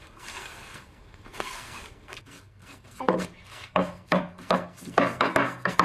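Paintbrush scrubbing wood stain onto a bare wooden tabletop: soft rubbing strokes at first, then a quicker run of sharper strokes, about three a second, over the last three seconds.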